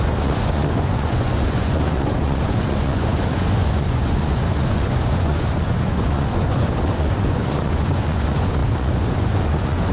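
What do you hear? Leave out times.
Steady wind rush over a car's bonnet-mounted camera microphone at driving speed, over a low rumble of the car's engine and tyres on the road.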